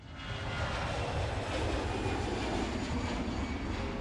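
Jet aircraft engine noise, a steady rumble with a hiss on top, swelling in within the first half second.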